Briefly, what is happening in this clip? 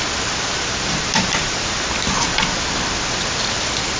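Scattered light, sharp clicks of a thin plastic stick tapping against the bottom of a door and the floor tile as a cat bats at its tip.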